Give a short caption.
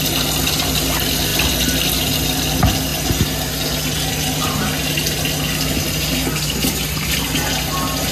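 Kitchen tap running steadily into a sink.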